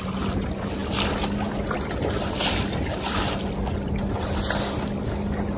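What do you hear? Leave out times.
Water rushing and slapping along the wooden hull of a Heron sailing dinghy under way, with several brief splashes, and wind buffeting the microphone.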